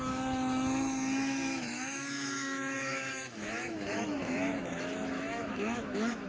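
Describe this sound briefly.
Snowmobile engine running hard as the sled skims across open water.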